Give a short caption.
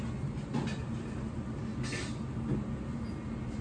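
Commercial wok range running with a steady low rumble while sauce boils in a carbon-steel wok.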